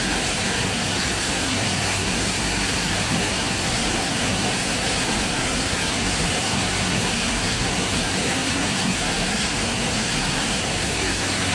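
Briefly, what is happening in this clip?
Steady background room noise: a constant low hum under an even hiss, with no speech and no distinct events.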